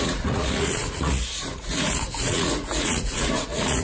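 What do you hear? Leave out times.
Small paint roller rolled back and forth over a solid wood board, spreading a coat of finish: a faint rubbing in repeated strokes.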